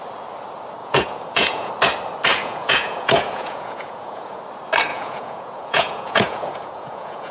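A small axe chopping a point onto a silver birch stake held against a log. There are nine sharp wooden chops: a run of six at about two a second, starting after a second and a half, then a pause and three more.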